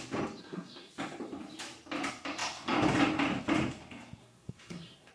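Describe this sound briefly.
Paint roller on a long extension pole being worked: irregular swishing and scraping strokes, with a few sharp knocks.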